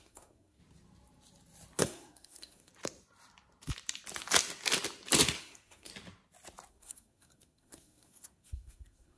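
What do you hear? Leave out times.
Hands squeezing a clear plastic mould and kneading soft modelling clay and slime. Irregular crinkly crackles and sharp clicks come in bursts.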